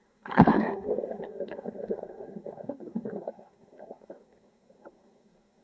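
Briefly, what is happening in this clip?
Water sloshing and bubbling around a submerged camera during snorkeling, with scattered small clicks and knocks. It is muffled, and comes in three louder bursts.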